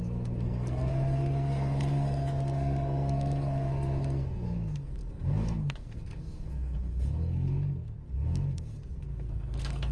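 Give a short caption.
Mitsubishi Pajero's 3.0-litre V6 petrol engine heard from inside the cabin, working through mud.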